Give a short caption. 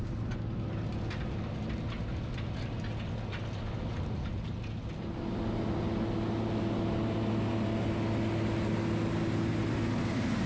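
Agco DT240 tractor's diesel engine running steadily under load as it pulls an anhydrous ammonia toolbar and tank wagon past at close range.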